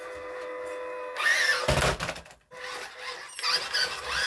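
Small brushed electric motor of a 1/12 MN78 Cherokee RC crawler whining steadily as it crawls up a carpeted ramp. A loud knock comes about two seconds in, followed by scuffing and rustling noises.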